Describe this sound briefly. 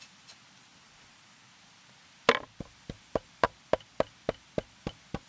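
A large knife chopping fresh leafy herbs on a carved wooden board.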